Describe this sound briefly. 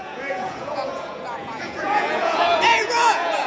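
Coaches and spectators yelling over one another at a wrestling bout, loud overlapping shouts of encouragement echoing in a gym.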